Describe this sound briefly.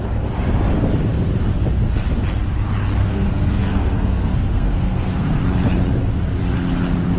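Wind buffeting the microphone in a steady low rumble.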